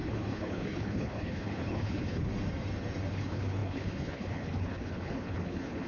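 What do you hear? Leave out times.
A CSX intermodal freight train's double-stack well cars and trailer flatcars rolling steadily past: a continuous rumble with the clatter of wheels over the rail joints.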